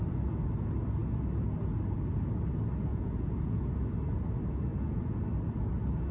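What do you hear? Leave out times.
Steady cabin noise inside a Boeing 737-8 MAX airliner in flight on the approach to landing: an even, loud, low rumble of engines and airflow that holds level throughout.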